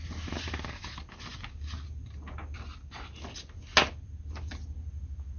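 Rustling and sliding of a paper record inner sleeve and cardboard album jacket being handled, with one sharp click about four seconds in.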